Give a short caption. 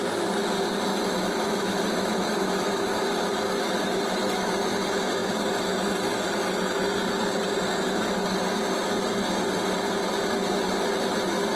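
Handheld gas brazing torch burning steadily, its flame heating a tungsten-carbide (widia) tip on a steel bar to red heat for brazing with a brass rod.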